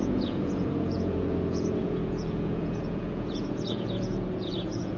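Toyota car engine idling just after being started, heard from inside the cabin, its pitch easing slowly down as the idle settles. Repeated short bird chirps sound outside.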